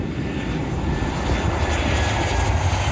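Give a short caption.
Boeing 737-800's CFM56 turbofan jet engines on a landing. A high whine slides down in pitch as the airliner passes.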